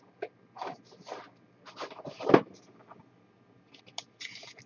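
Soft plastic rustling and short scrapes as a trading card is slid into a sleeve and a rigid plastic top loader. The loudest scrape comes about two and a half seconds in, and a longer rustle follows near the end.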